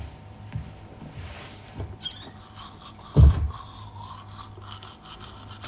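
Scraping and rubbing with scattered light knocks and clicks, and one louder dull thump about three and a half seconds in.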